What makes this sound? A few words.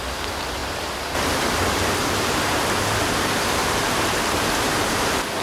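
rain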